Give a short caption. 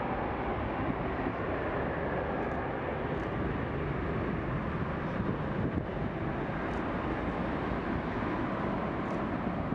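McDonnell Douglas MD-80 jet running its two rear-mounted Pratt & Whitney JT8D turbofans as it rolls down the runway, a loud, steady engine noise.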